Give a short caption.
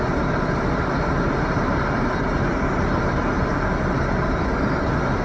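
Steady traffic rumble and hiss picked up by a dashcam microphone, even in level with no distinct knocks, horns or impacts.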